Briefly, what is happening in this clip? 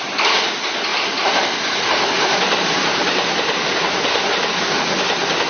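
Kintetsu commuter electric train running through the station at speed, its wheels clattering over the rail joints.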